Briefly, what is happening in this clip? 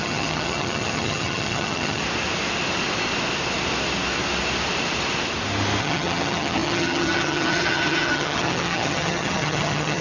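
Distant F-15 Eagle fighters' jet engines running as the jets taxi: a steady rushing drone with a thin high whine.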